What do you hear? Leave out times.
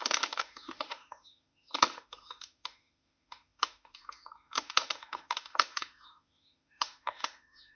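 Scissors cutting a thin clear plastic cup: irregular crackling and snipping of the brittle plastic, in loud clusters of clicks with gaps between.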